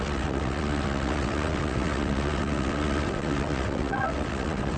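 Passenger boat's engine running at a steady low drone while under way, with water noise and wind on the microphone.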